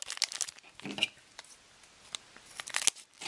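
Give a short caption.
Crinkling of a plastic foil blind-bag pack as it is handled in the hands. The crinkling comes in two spells.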